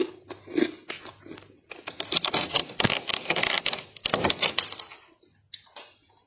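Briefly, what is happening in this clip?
Thick freezer frost being scraped and crushed by hand, a crisp crunching and crackling that comes in bursts with short pauses between them.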